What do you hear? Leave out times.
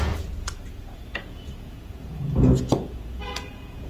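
Tarot cards being turned over and laid out on a table: scattered light clicks and taps with a few soft thuds.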